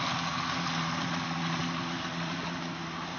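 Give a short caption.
Yamaha 130 hp V4 two-stroke outboard running under way.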